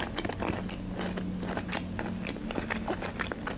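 Close-miked mouth chewing of crunchy food, many small irregular crackles and crunches.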